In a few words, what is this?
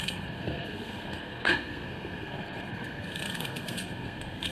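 knife cutting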